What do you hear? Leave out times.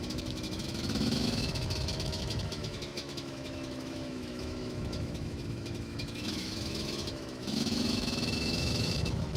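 GPXMoto TSE250R dirt bike's carbureted engine running under way, its pitch rising and falling as the throttle is worked on a gravel trail.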